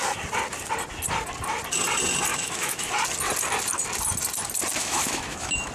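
Dogs panting during play, with a short high whine about five and a half seconds in, among scattered scuffs and clicks.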